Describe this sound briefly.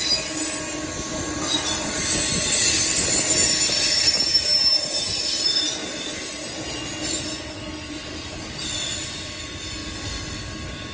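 Long intermodal freight train rolling past, its well cars loaded with double-stacked containers and highway trailers, with a steady rumble of wheels on rail.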